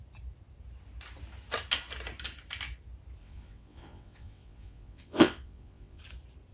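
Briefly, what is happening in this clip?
Light metal clicks and clatters from hand tools and engine parts handled on a bare Ford 427 SOHC engine block.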